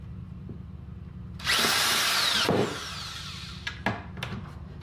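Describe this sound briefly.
Cordless drill driving a screw into a wooden board.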